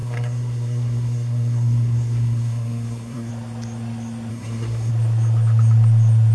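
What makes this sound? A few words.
insect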